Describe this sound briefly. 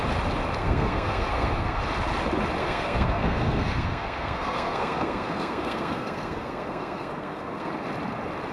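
Rushing whitewater of a river rapid close around a kayak, a steady churning roar, with wind and water buffeting the microphone.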